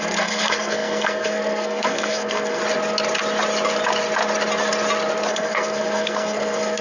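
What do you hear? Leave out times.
Ratchet wrench clicking in short irregular runs as the engine is turned over by hand at the crankshaft to bring the valves into position for adjustment, over a steady hum.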